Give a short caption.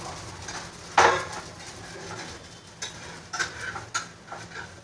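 Metal spatula scraping and tapping on a dosa pan: a few scattered short scrapes and clicks.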